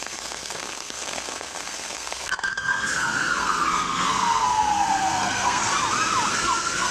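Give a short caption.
Heavy rain pattering, with many small drop impacts.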